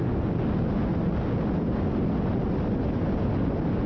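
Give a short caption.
Side-by-side UTV driving at a steady pace on a sandy dirt road: engine and tyre noise mixed with wind on the microphone, loud and even.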